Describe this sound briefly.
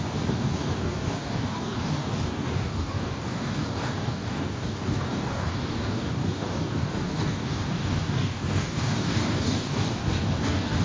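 Loaded coal hopper cars of a long freight train rolling past, steel wheels rumbling and clicking over the rails, growing louder as the train gathers speed after a dead stop.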